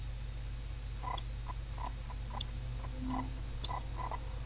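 Computer keyboard keys pressed one at a time, stepping down an autocomplete list: a few sharper clicks about a second apart with softer taps between them, over a faint steady hum.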